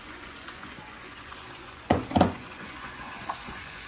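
Lamb curry sizzling steadily in a pot as raw butternut squash cubes are tipped in and stirred with a wooden spoon. There are two loud knocks close together about two seconds in and a lighter tick near the end.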